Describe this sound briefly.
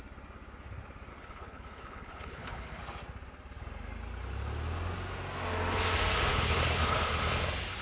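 Spedo Fruipick hydraulic olive-tree shaker running steadily with its clamp on the trunk.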